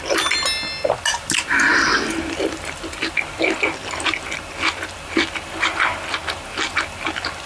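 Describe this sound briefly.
Close-miked chewing of a mouthful of fried rice, with steady wet smacks and sticky clicks of the mouth and tongue.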